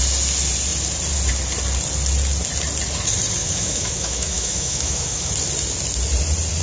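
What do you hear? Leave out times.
Yellow croaker sizzling in a wire grilling basket over hot charcoal, a steady crackling hiss.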